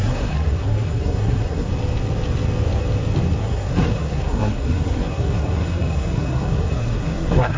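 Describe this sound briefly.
Airbus A320 jet engines running up to takeoff thrust on the takeoff roll, heard from inside the cockpit: a loud, steady rumble.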